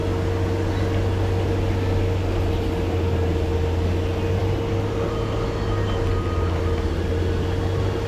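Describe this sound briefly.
Pond aerator motors running steadily, a low hum with a higher held tone over the rush of churned water.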